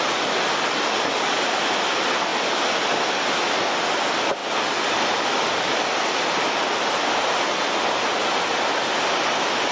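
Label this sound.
river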